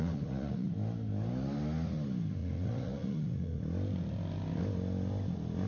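Yamaha WR155 dirt bike's single-cylinder engine revving up and down over and over, about once a second, as the throttle is opened and closed on the trail.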